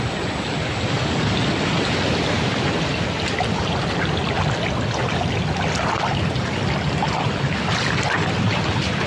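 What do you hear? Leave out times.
Shallow stream running over gravel as someone wades across it on foot, with splashing steps.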